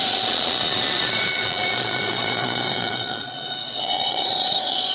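Table saw with its blade tilted to 45 degrees ripping a bevel cut through stock about two and three-quarter inches thick, a steady loud whine under load that eases off near the end.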